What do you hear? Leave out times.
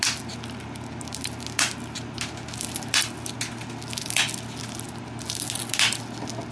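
Copper pressure flaker pushing flakes off the edge of an obsidian biface.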